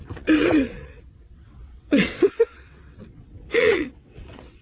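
Three short, breathy vocal cries about a second and a half apart, each with a quick bend in pitch.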